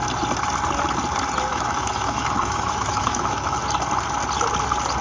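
Water gushing steadily from the outlet of a 12 V solar-powered borewell pump, with a faint steady hum underneath.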